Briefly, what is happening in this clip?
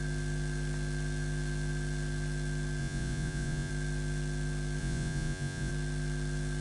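Steady electrical mains hum with several overtones over a light hiss.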